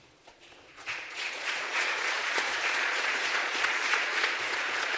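Audience applauding: a few scattered claps at first, swelling into full, steady applause about a second in.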